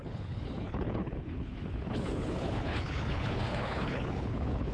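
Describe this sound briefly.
Wind buffeting a helmet camera's microphone as a parachutist flies a canopy in to land.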